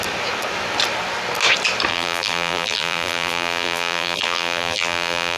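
Close-up chewing of steamed siomai, with wet mouth smacks and short sharp clicks scattered through, the loudest a little over one and a half seconds in.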